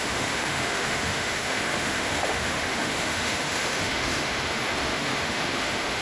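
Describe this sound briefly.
Steady, even hiss of noise with no distinct pattern, like rain falling.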